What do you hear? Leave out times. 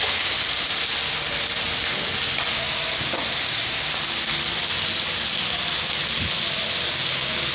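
Chicken pieces frying in a little oil in a non-stick pan, sizzling steadily, on their way to golden brown.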